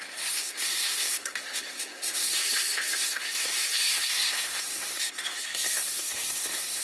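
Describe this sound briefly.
Oxy-acetylene cutting torch hissing as it cuts through the steel bumper, with sharp crackles as the molten metal blows out.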